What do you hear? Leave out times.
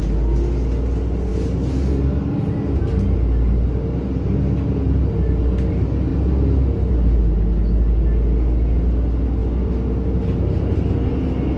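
NefAZ-5299 city bus under way, heard from inside the passenger cabin.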